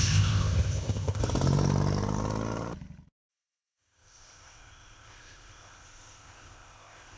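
Old motorcycle engine running loudly: revved near the start, then falling back in pitch over about three seconds before cutting off abruptly. After a short gap there is a much quieter outdoor background, with two sharp clicks near the end.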